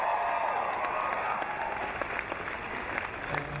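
Large audience applauding, loudest at first and gradually dying down, until a man's voice comes back in near the end.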